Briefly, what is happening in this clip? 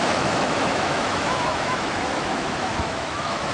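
North Sea surf washing onto a sandy beach: a steady rushing hiss of breaking waves.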